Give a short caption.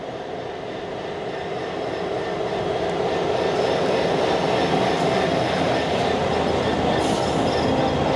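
A GB Railfreight Class 66 diesel locomotive, with its EMD two-stroke V12 engine, approaching and passing close alongside with its wheels running on the rails.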